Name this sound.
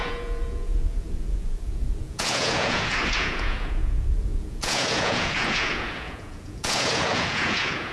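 rifle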